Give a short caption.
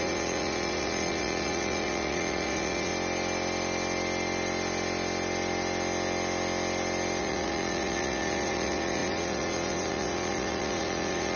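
Portable air compressor running steadily, with the hiss of a spray gun spraying PU polish onto a wooden door.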